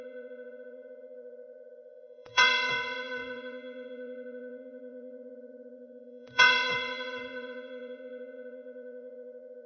Le Bourg, Tourouvre au Perche, France - Bivilliers - Église St-Pierre
Bivilliers (Orne)
Église St-Pierre
Le Glas